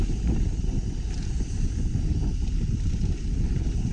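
Wind buffeting a GoPro microphone, mixed with tyre rumble, as a mountain bike is ridden along a trail. A few faint clicks from the bike are heard over the steady rush.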